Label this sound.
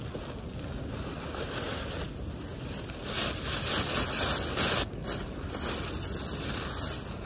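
plastic bag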